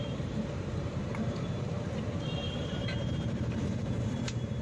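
Roadside street-food stall: a steady low rumble of street noise under chillies frying in a large kadai of oil, with a couple of sharp metal clicks.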